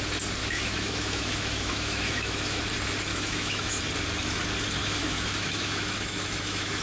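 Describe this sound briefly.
Aquarium filter pump running: a low steady hum under a steady trickle of water.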